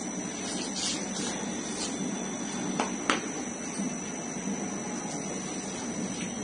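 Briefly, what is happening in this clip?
Water poured from a mug onto potted plants, splashing in short bursts, over a steady rushing background hiss.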